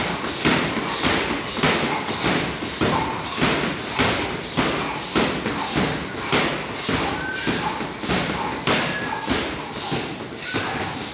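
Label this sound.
punching bag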